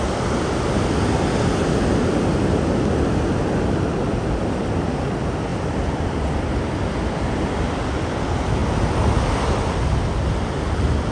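Sea surf washing onto the beach, a steady noisy wash of waves, with some wind on the microphone.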